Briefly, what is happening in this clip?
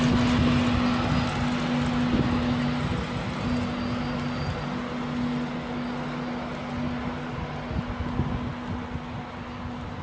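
Class 91 electric locomotive and its coaches running past, a steady electric hum with two held low tones over rolling noise.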